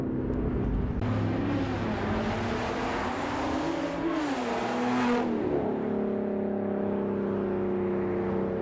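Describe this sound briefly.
Car engines revving hard as cars pull away.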